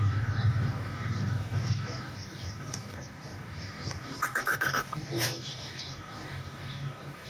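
A short animal call about halfway through: a quick run of five or six pulses lasting about half a second.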